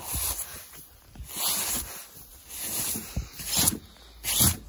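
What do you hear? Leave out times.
Gloved hand sweeping fresh snow off a flat surface in short, irregular swishing strokes.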